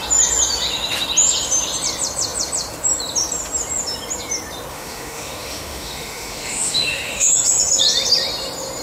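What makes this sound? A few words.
bird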